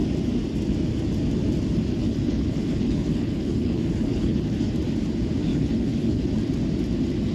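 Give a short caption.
Loud, steady low rumble inside the cabin of a Ryanair Boeing 737 as it rolls down the runway just after touchdown.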